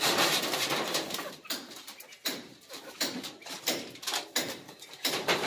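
Birds calling in a loft, mixed with loud rustling and sharp knocks close to the microphone.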